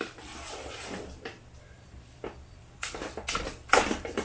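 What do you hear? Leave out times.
Steel ladle scraping and clicking irregularly against a steel saucepan as a thick dough of rice flour cooked in milk is stirred over the flame, with a low steady hum underneath.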